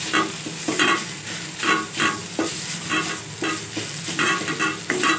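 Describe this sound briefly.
Wooden spatula scraping and pressing cooked greens against a metal kadhai in repeated strokes, mashing the saag, with the pan sizzling underneath.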